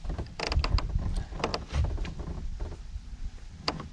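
Scattered light clicks and knocks from a spinning rod and reel being handled on a fishing boat's deck while jigging, a cluster about a second in and another near the end, over a low rumble.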